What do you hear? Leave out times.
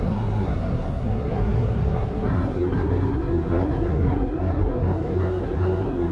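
Yamaha R15 M's single-cylinder engine, fitted with a loud aftermarket exhaust, running while the bike is ridden at speed.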